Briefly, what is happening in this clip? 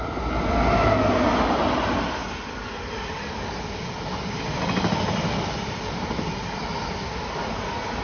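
Container freight train hauled by two Class 90 electric locomotives passing through.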